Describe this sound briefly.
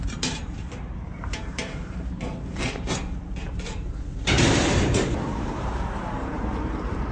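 Steel slotted-angle shelving frame rattling and clanking as it is picked up and handled, with many sharp metal knocks throughout.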